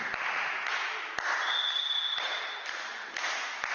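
Echoing volleyball hall noise: volleyballs smacking off hands and the wooden floor in sharp, irregular hits, over a steady din of voices, with a short high whistle tone about one and a half seconds in.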